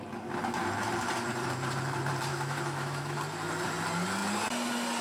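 Countertop electric blender running at full speed, chopping fish tails, vegetables and an ice cube into leche de tigre, with rattling knocks from pieces striking the jar in the first half. Its motor pitch steps up twice near the end as the load eases.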